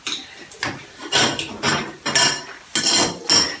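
Metal shower drain cover being worked loose and lifted out of the drain, clinking and scraping against the metal several times in an irregular series.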